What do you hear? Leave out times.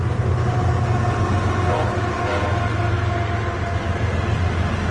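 Several BNSF diesel locomotives running light, passing close by.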